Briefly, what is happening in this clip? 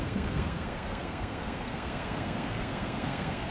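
Shorebreak waves breaking and washing up the sand, a dense low noise of surf, with wind buffeting the microphone.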